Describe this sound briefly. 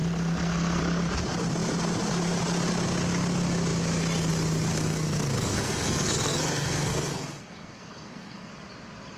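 Heavy diesel truck engine running under load as a self-loader truck hauling an excavator drives a winding road.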